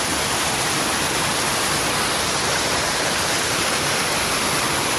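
Rocky mountain stream rushing over boulders in small cascades: a steady hiss of running water that grows slowly a little louder.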